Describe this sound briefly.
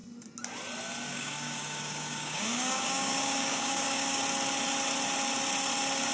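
Drill spinning the core wires of a fused Clapton coil while the outer wire wraps around them.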